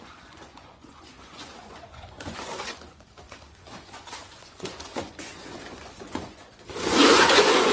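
Packing foam and cardboard rustling, with scattered light knocks, as a rolled car side awning in its fabric bag is pulled out of its shipping box. About six and a half seconds in comes a louder, steady rustling rush lasting about a second and a half.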